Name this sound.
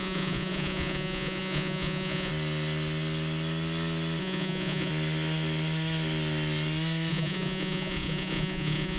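ice auger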